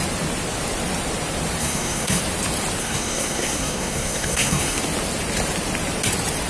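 A long-handled digging tool striking into a bank of sand and gravel: three sharp strikes, about two seconds apart, the first the loudest, over a steady hiss.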